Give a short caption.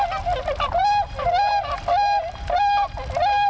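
A flock of Bewick's swans calling: many short honking calls overlap in a steady, dense chorus.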